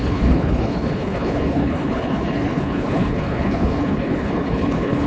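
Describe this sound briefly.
New York City subway car running through a tunnel, heard from inside the car: a steady rumble of wheels on rails with faint whining tones and a couple of knocks.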